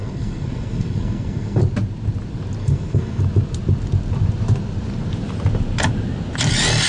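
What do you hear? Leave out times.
Air handler's indoor blower running with a steady low hum, over small clicks and handling noises, and four short whirring bursts from a small motor or tool spread through.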